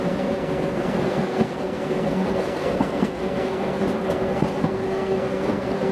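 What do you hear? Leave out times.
Electric tram running along the track, with a steady hum and the rumble and faint clicking of its wheels on the rails.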